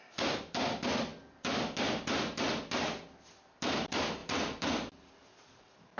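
Metal meat mallet pounding a pork cutlet through plastic foil on a plastic cutting board, flattening and tenderizing it for schnitzel. About fifteen sharp blows come in quick runs, roughly three a second, with short pauses between and a last pair near the end.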